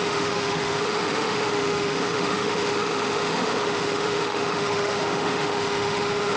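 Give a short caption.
Miniature 7¼ inch gauge GP40-outline locomotive running steadily with its train under way, its engine droning without pause.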